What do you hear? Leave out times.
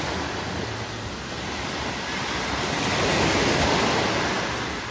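Sea surf: small waves breaking and washing up the shore, each swelling up and easing off.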